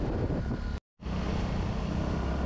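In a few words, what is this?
vehicle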